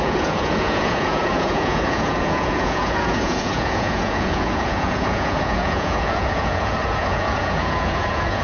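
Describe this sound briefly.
Diesel engine of the T426 003 rack-and-adhesion shunting locomotive running steadily as it moves slowly past close by, with a deep drone and the rumble of its wheels on the rails.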